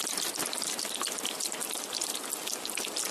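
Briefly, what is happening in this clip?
Rain falling on an umbrella: a steady, dense spatter of small drop taps that keeps up without a break.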